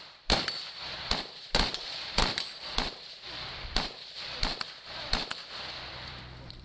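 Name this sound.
rifle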